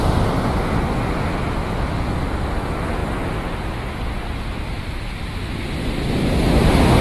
太麻里海岸, Taitung County - Sound of the waves
Sound of the waves, On the beach